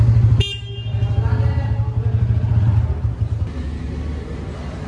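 Bajaj Pulsar N160's single-cylinder engine running at idle with a steady low pulsing note. A brief sharp high tone comes about half a second in, and the engine note drops lower and quieter about two-thirds of the way through.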